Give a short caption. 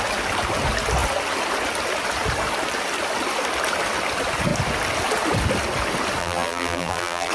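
Muddy creek water rushing through a breach opened in a beaver dam: a steady churning, gurgling flow as the dammed water drains out.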